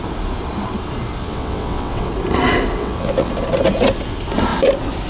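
Partly emptied plastic jug of transmission fluid being handled and tipped to check the level: a brief scrape about two and a half seconds in, then a few light plastic knocks, over a steady low background hum.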